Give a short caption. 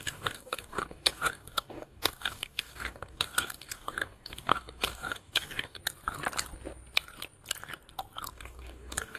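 Close-up crunching of broken pieces of dry clay being bitten and chewed: a rapid, uneven run of sharp cracks.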